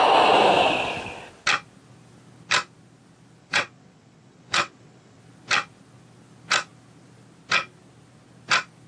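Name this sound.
clock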